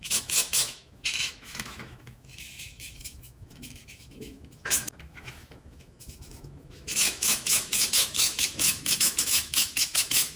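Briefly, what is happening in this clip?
Plastic spoon scraping and rubbing coloured sand over the sticky surface of a sand-art card in short strokes.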